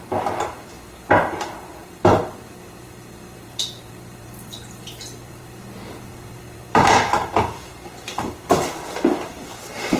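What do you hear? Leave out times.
Household items being picked up and set down on a kitchen counter: scattered knocks and clatters with quiet gaps.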